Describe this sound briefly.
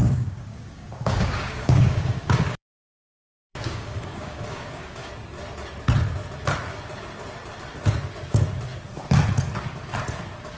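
Soccer balls being kicked and hitting the turf and the goalkeeper.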